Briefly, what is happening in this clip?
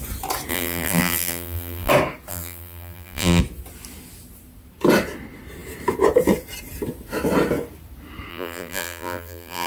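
Scattered clicks, knocks and rubbing, with two sharp knocks.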